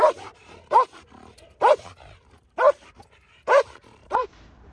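Belgian Malinois barking in six short, loud barks about a second apart, eager to get on the bite sleeve.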